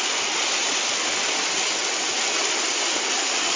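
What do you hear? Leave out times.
Sixteen battery-powered Thomas Trackmaster toy engines running at once on plastic track. Their small motors and wheels make a dense, steady whir.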